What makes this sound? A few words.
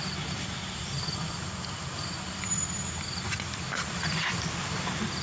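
insect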